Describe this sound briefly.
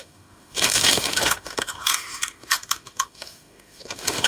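Clear plastic packaging crinkling in two short bursts, with scattered sharp clicks and taps of small plastic GoPro accessory parts being handled.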